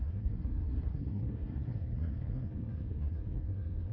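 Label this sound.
motorcycle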